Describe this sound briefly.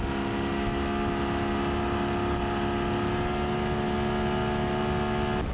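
Evinrude Ocean Pro 150 two-stroke V6 outboard running under throttle.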